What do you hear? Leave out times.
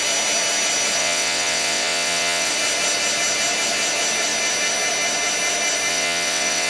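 Handheld heat gun running steadily, its fan blowing an even rush of air with a faint high whine, as it heats a polymer clay piece to crackle its surface.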